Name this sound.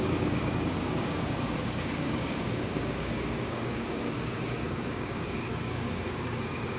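industrial machine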